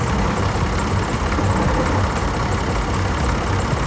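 An engine running steadily at idle, with an irregular low chug under an even hiss.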